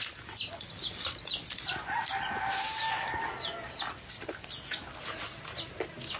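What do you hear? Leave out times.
Chicks peeping, a fast run of short, high, falling notes that keeps going.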